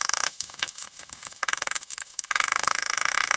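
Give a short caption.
Cured resin 3D-print supports being snapped off by hand and cut with small snippers: a fast, uneven run of sharp clicks and crackles, with a couple of dull knocks.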